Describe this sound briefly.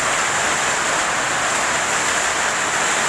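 Steady rain falling in a gusty wind, an even dense hiss throughout.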